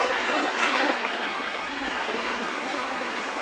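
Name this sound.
ocean waves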